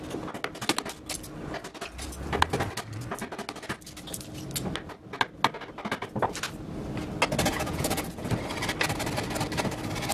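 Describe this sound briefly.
Hand chisel breaking out and paring the saw-kerfed waste from a notch in a timber block: an irregular run of sharp clicks and cracks as the slivers split away, over a steady hum.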